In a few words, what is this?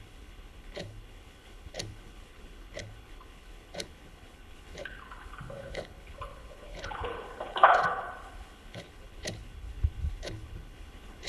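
clock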